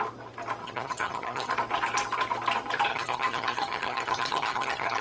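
A green whisk beating a thin liquid mix of warm milk, yeast, sugar, eggs and butter in a stainless steel stand-mixer bowl by hand: continuous wet sloshing with rapid taps of the whisk against the steel. This is the wet ingredients being mixed smooth before the flour is added.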